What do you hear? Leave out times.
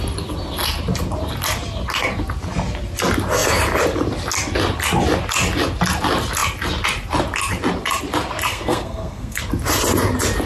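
Close-miked chewing and lip-smacking of a mouthful of rice and vegetables. It comes as many short, quiet, wet clicks and crunches at an uneven pace, with a few louder smacks.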